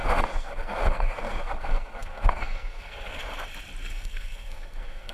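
Wind on the microphone and water splashing against the hull of a small open fishing boat under way, with a run of knocks and bumps in the first few seconds that then settle to a steadier wash.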